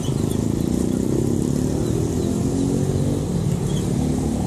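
Road traffic of passing motorcycles, their small engines running steadily.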